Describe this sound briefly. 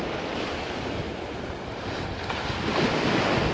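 Small Gulf surf washing up the beach, with wind blowing on the microphone; the noise swells and eases in long surges.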